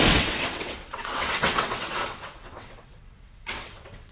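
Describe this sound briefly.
Work noise: scattered knocks, clunks and clicks as a man climbs a stepladder and handles street-sweeper brush parts.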